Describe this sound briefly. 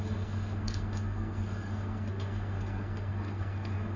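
Plastic cake scraper smoothing cream frosting around the side of a cake.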